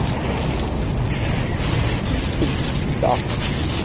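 Wind buffeting the microphone in a steady low rumble, with a plastic bag crinkling in the hands in the first couple of seconds and a short hum-like sound a little past three seconds.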